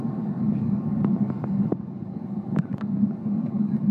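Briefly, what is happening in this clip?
Cabin noise inside a Boeing 757-200 taxiing: a steady hum of the idling engines and the air system, heard from a seat over the wing.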